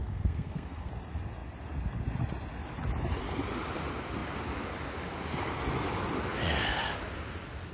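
Wind buffeting the microphone with a steady low rumble, over small surf breaking and washing up the sand; the wash swells about two-thirds of the way through.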